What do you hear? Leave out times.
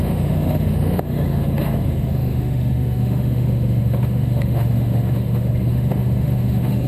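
ATV engine running close up as the machine rides a rough trail, its pitch falling and rising several times as the throttle eases and opens again, with a few light knocks from the machine over bumps.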